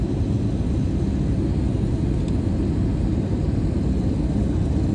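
Airliner cabin noise in flight: the steady low rumble of the engines and the air rushing past the fuselage, heard from a window seat.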